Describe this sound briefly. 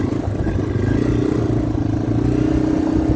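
Dirt bike engine running at low speed close to the microphone.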